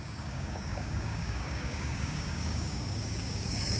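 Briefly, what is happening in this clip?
City street ambience.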